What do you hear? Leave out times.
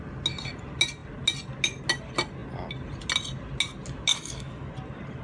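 Metal spoon and fork clinking and scraping against a ceramic soup bowl as the last of the soup is eaten, in scattered clusters of short, sharp clinks. A low steady hum runs underneath.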